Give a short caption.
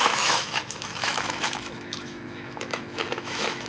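Plastic film lid on a tray of roasted peanuts being slit with a knife and peeled back, crinkling and crackling.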